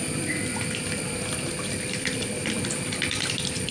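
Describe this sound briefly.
Two-week-old ducklings splashing and dabbling their bills in a shallow puddle.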